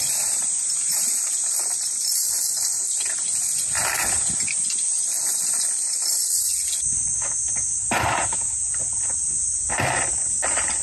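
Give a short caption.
Steady high trilling of insects.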